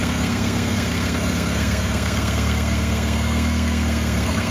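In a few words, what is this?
car engine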